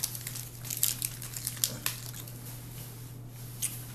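Rustling and crackling close to the microphone, a scatter of short sharp clicks, as a hand handles something small right in front of it, over a steady low hum.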